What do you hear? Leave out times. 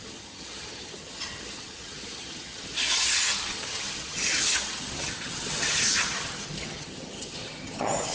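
Freshly sharpened hand-plane iron slicing through a sheet of paper to test its edge.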